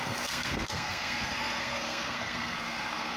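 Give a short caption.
Bobcat compact excavator's diesel engine running steadily.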